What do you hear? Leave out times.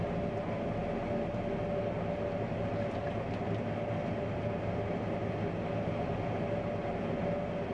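Fendt Ideal 7T combine harvester running steadily, a dense mechanical noise with a steady whine on top.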